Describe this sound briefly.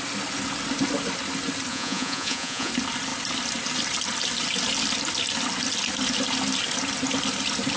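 Water running into a surgical tray.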